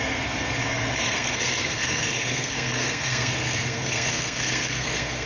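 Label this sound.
wood lathe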